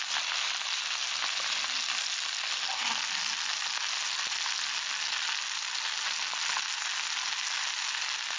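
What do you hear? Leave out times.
Food frying in a pan, a steady sizzling hiss.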